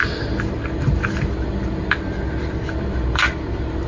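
Scattered light clicks and ticks of forceps picking up a small spring and working it against pistol parts, with one sharper click about three and a half seconds in.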